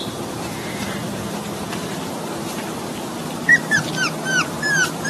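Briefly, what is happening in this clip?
Miniature schnauzer puppy whimpering.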